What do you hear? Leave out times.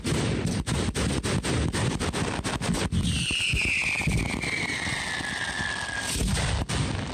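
Fireworks: dense, rapid-fire bursts and crackling volleys.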